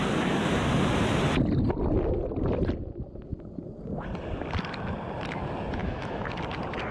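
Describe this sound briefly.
Waterfall rushing into a rock pool, a loud, dense roar.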